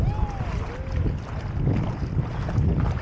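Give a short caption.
Wind buffeting and water sloshing on an action camera's microphone out on the ocean, a heavy uneven rumble.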